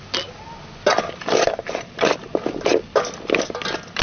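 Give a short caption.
A metal ladle stirring chunks of meat in a large metal cooking pot, scraping and clanking against the pot again and again at an irregular pace.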